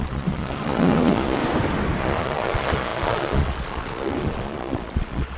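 Rough sea surf breaking and washing around rocks, one surge swelling about a second in and easing off after about three and a half seconds. Wind buffets the microphone throughout.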